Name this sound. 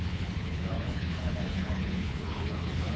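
engine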